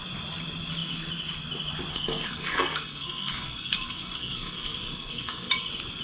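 Crickets chirping in a steady, rapid pulsing trill, with a few light clinks of spoons on plates.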